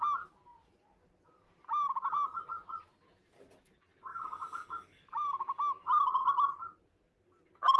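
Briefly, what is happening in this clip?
Zebra dove (perkutut) cooing.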